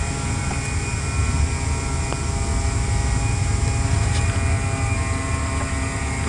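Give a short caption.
A steady low hum with a faint buzz over it, broken only by a couple of faint clicks.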